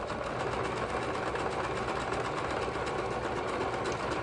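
Domestic sewing machine running steadily, stitching a seam at a fast, even rate.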